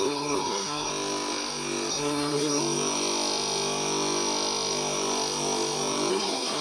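Bench-mounted electric motor running with a pointed tool on its shaft, giving a steady hum that wavers in strength as a rubber slipper sole is pressed onto the tool. The tool is opening the strap holes to size after the sole has been cut, so that the strap goes in easily.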